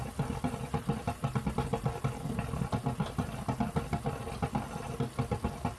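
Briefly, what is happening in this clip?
Thick sweet-and-sour sauce with pork simmering in a frying pan, bubbling in rapid, irregular low pops over a steady hum.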